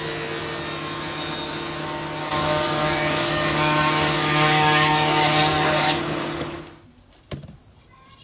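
Sliding-table panel saw running with a steady motor hum while its blade cuts an angle along a narrow wooden strip; the cutting noise gets louder for about three seconds midway. The saw sound drops away about six and a half seconds in, followed by a single knock.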